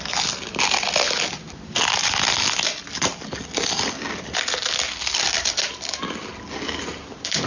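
Close-up crunching and chewing of crunchy, spice-coated snack sticks, in crackly bursts about once a second.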